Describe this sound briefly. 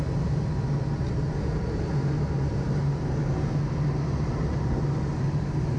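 Steady, loud drone of a tow plane's engine and propeller with rushing airflow, heard from inside a sailplane's cockpit during an aerotow climb.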